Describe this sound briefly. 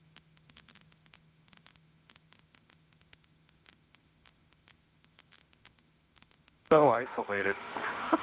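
Voices over a cockpit radio and headset feed, with static: three stretches of talk separated by quiet gaps with faint clicks.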